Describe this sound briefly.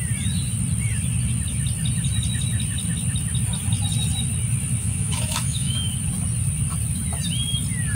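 Outdoor ambience of several birds chirping and trilling over a steady low rumble and a steady high-pitched tone. A few sharp knocks break in.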